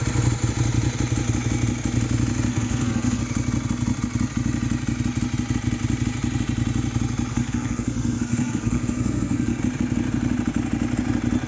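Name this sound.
motorcycle engine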